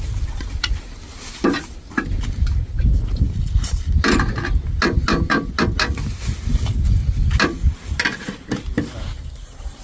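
Irregular knocks and clinks of hard objects handled against one another, with a quick cluster of sharp clicks about three and a half to five and a half seconds in, over a low rumble.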